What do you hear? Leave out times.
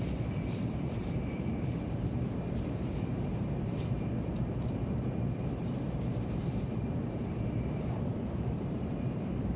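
Cabin running noise of a 700 series Shinkansen at speed: a steady loud low rumble with a faint steady high tone.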